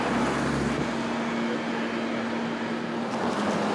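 City street traffic: vehicles driving through an intersection, with a steady engine hum for a couple of seconds in the middle.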